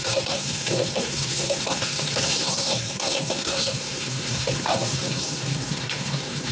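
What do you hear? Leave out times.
Sliced onions sizzling as they fry in a wok, with a metal spatula scraping and clacking against the pan as they are stir-fried.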